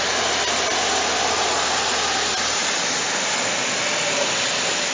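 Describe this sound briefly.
Steady hiss of a pressure-washer jet spraying water onto a car radiator, rinsing off snow foam.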